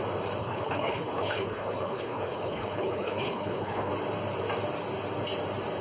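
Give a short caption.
Mackerel and vegetables sizzling steadily in a nonstick frying pan, with a few light taps of a plastic spatula against the pan.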